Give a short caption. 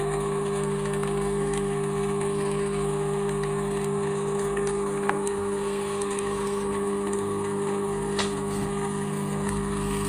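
Lavazza Idola capsule coffee machine's pump humming steadily as it brews espresso into a cup.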